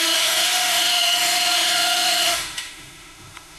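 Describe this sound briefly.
Eachine H8 Mini micro quadcopter's four small brushed motors and propellers whining steadily in flight, the pitch wavering slightly.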